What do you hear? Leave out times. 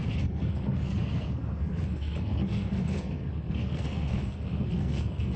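City bus under way, heard from inside the cabin: a steady low engine and road rumble.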